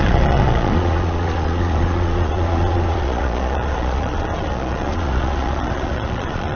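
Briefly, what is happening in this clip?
Cadillac CTS-V coupe's supercharged 6.2-litre V8 running at idle as the car creeps past at low speed, a deep steady exhaust note through Stainless Works long-tube headers and a Corsa sport exhaust with no resonators fitted.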